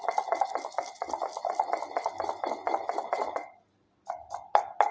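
Wooden pestle rubbing and knocking rapidly in a small mortar, about seven strokes a second, grinding wet almonds into a paste. The strokes stop briefly about three and a half seconds in, then resume with a few sharper knocks.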